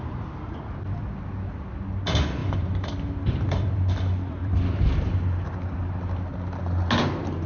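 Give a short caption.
Skateboard wheels rolling over concrete with a steady low rumble.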